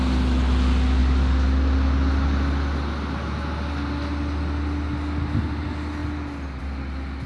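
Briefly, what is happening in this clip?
Heavy road traffic.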